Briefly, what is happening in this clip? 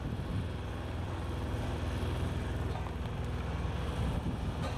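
Diesel engines of a tandem-drum asphalt roller and a dump truck running steadily, with a couple of sharp knocks.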